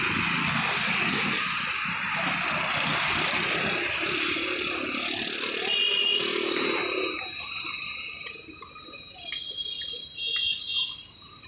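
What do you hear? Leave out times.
Road traffic of cars, scooters and motorcycles going past.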